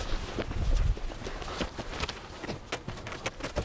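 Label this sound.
folding chair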